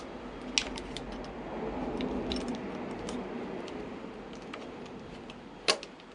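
Light metallic clicks and taps of an Allen key working the bolts of a motorcycle fly-screen mounting bracket, with one sharper click near the end.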